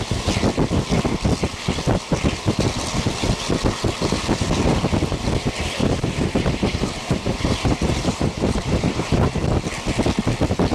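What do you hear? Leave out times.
Wind buffeting the microphone through the open window of a moving old-type passenger coach, over the train's running noise. The sound is a loud, uneven rush with no steady beat.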